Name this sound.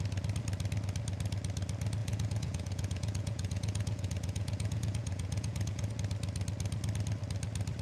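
motorcycle engine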